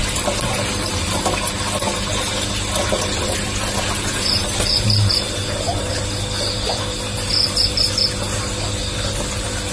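A low thump at the start, then insects chirping: two short runs of about four quick pulses each, around four and a half and seven and a half seconds in, over a faint steady hum.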